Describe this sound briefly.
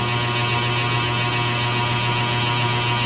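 Steady low electrical hum with a faint high whine above it, unchanging throughout.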